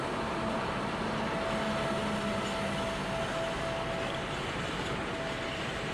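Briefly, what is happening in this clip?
Long freight train of cement silo wagons, hauled by a diesel locomotive, rolling past as it starts away, slowly getting louder.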